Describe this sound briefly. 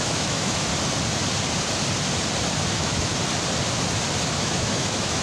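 Swollen, muddy flood river rushing past: a steady, unbroken noise of fast water at a constant level.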